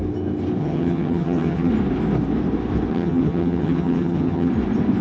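Countertop blender running steadily at high speed, grinding whole tomatoes with no added water while a tamper pushes them down into the blades.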